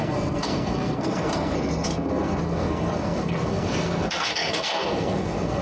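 A loud, steady low mechanical hum and rumble, with a few light metallic clinks in the first half.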